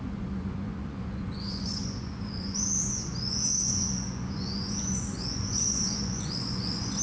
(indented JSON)
{
  "title": "Natural History Museum, Tartu, summer morning with swifts",
  "date": "2010-06-30 07:05:00",
  "description": "swifts, cars, mowing machine",
  "latitude": "58.37",
  "longitude": "26.72",
  "altitude": "67",
  "timezone": "Europe/Tallinn"
}